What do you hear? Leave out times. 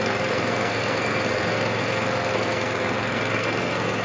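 Hyundai petrol lawnmower engine being started on its repaired recoil starter.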